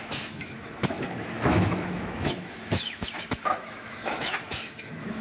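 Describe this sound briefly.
Automated metal-stamping line for motor casings running.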